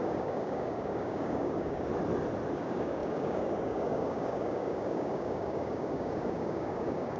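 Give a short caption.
Rough sea surf breaking and washing over shore rocks, a steady unbroken rush of water.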